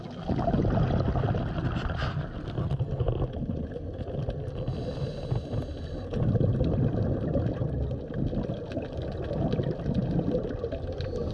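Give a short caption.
Underwater ambience picked up by the camera: a steady low rumble of moving water.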